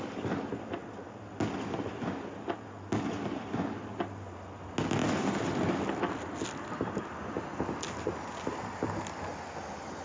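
Fireworks going off: sharp bangs every second or two, the loudest pair about four and a half seconds in, followed by fainter, thinner pops.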